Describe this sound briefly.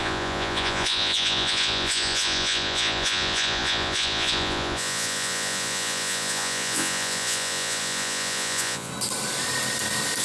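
Brief hissing arcs from TIG tack welds fixing a stainless socket onto a thin-wall stainless pipe, over a steady high tone.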